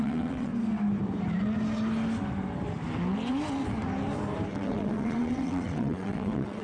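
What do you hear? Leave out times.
Drift cars sliding sideways with tyres squealing and smoking, engines revving up and down over and over as the drivers work the throttle through the slides.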